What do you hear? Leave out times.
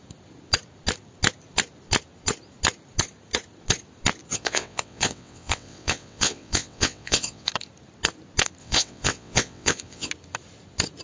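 Pointed digging tool working hard, gravelly soil around a buried stone.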